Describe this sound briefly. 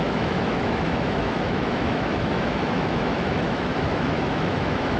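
Steady rush of water pouring over a concrete dam spillway and churning through the outflow channel below.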